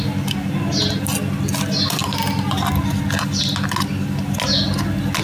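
Sharp plastic clicks and taps as a keypad phone's housing, keypad board and screen are pressed back together by hand, the loudest about one and a half seconds in. Faint high chirps recur throughout over a steady low hum.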